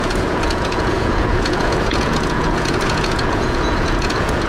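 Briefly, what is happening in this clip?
Tern HSD bike rolling along a paved path.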